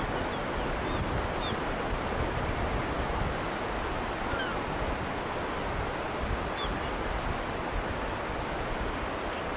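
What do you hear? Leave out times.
Steady rushing noise, even and unbroken.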